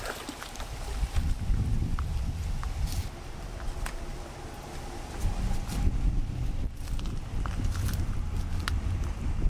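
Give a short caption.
Wind buffeting the microphone in a loud, gusting rumble, with scattered knocks and clicks from fishing gear being handled.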